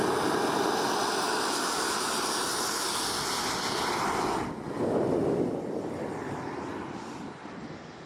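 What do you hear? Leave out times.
Model turbine jet engine of a Skymaster BAE T-45 Goshawk RC jet running in flight, heard from on board as a high whine over rushing air.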